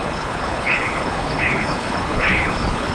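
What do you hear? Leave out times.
Woodland ambience: an insect, cricket-like, chirps steadily at a quick even rate, with a low rumble underneath.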